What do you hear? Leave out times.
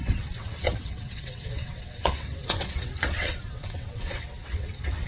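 Long metal spatula scraping and clanking against a large metal wok during stir-frying, in irregular strokes, over the steady sizzle of the food frying in the oil.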